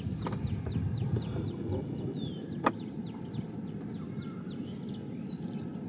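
A bird chirping rapidly, a run of short, high, falling notes about five a second that thins out to a few scattered chirps after the middle, over a steady low wind-and-water rumble. One sharp click about two and a half seconds in.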